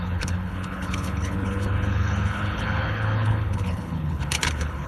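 Steady low hum of a machine or engine running nearby, with a few faint clicks.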